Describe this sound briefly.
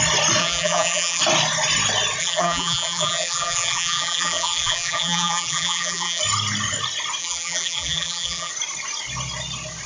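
Pork steaks sizzling and bubbling in hot fat in a pot, steady throughout.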